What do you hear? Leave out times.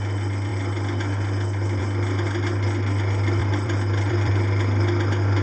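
Small metal lathe running steadily with a flywheel spinning in the chuck during a light skim pass across the face of the rim, with a steady low hum.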